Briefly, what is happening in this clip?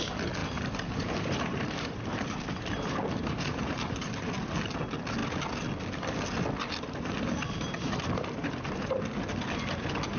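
Herrenknecht tunnel boring machine grinding through the rock just behind the portal wall: a steady low rumble with irregular crackling, the sign that the cutter head is about to break through.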